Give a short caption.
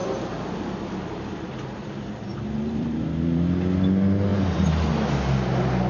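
Narrow-gauge railway coaches rolling past, their wheels clicking sharply over the rail joints.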